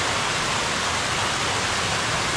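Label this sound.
river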